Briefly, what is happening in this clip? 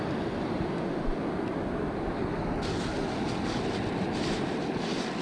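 Surf breaking steadily on the beach, with gusts of wind rumbling on the microphone that come and go.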